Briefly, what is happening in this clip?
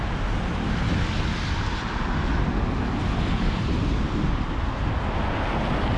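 Steady hiss of tyres on a rain-soaked road as cars and a van pass, mixed with rain and wind noise on the microphone.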